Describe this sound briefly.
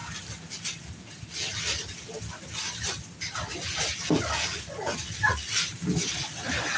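A litter of American bully puppies playing rough in a pen: paws scuffling and scratching on puppy pads, with a few short grunts and yips.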